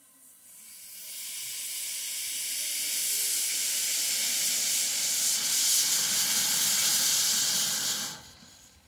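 Steam hissing loudly from the open cylinder drain cocks of a small narrow-gauge saddle-tank steam locomotive, building up over about a second, holding steady, then cutting off sharply near the end.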